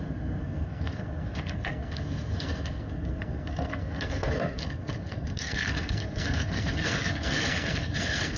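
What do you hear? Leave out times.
Egg-coated bread sandwich frying in a stainless steel pan.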